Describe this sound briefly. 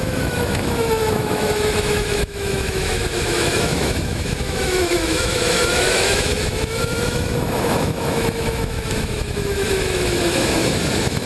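Electric go-kart running flat out around a track: its motor whine rises and falls in pitch over and over as it speeds up on the straights and slows for corners, over a heavy, steady rumble from the kart.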